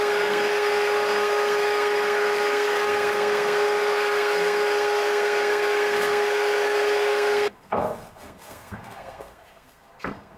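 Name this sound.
power tool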